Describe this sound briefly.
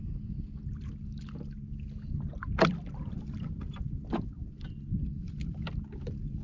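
Water lapping and knocking against the hull of a small wooden fishing boat over a steady low rumble.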